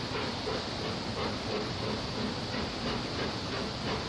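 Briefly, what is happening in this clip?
Distant steam locomotive, BR Standard Class 4MT 4-6-0 No 75078, working toward the listener.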